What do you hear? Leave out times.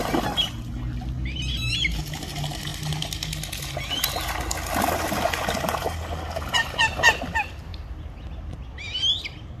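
Coots fighting on the water.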